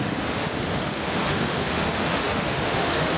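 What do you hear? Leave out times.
Fast river rapids rushing steadily, with wind buffeting the microphone.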